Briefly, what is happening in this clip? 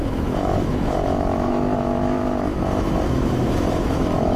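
Dirt bike engine running as the bike rides along a dirt trail, its pitch rising and falling with throttle and gear changes.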